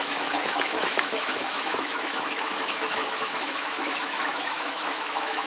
Dalfsen, The Netherlands - Fieldrecording At Huize Den Berg
Fieldrecording at the forest/estate of Huize Den Berg during Winter